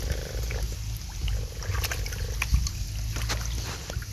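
Muddy shallow water sloshing and splashing with small clicks as hands and feet grope through it for fish, over a low rumble. A faint steady hum comes twice, in the first second and again about one and a half seconds in.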